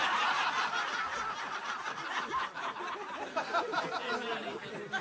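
A group of people laughing and chuckling together after a joke's punchline, many voices overlapping, easing off slightly toward the end.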